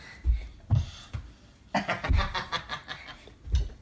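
A small child's jumping on a bench and carpeted floor: dull thumps, four in all, with a burst of laughter in the middle.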